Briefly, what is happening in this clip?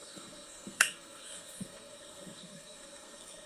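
Close-up mouth sounds of someone eating by hand: chewing and lip smacks.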